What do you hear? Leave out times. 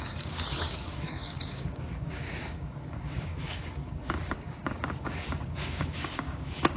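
Light scrapes and small taps of a knife cutting air vents into a pie's raw top pastry crust in a pie plate, scattered and irregular, over a steady low rumble.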